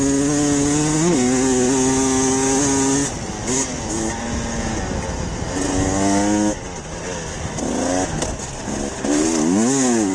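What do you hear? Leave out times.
Hard-enduro motorcycle engine heard from on board, revving hard and falling off again and again as the bike is ridden fast over a dirt course. It briefly drops back off the throttle several times before picking up again.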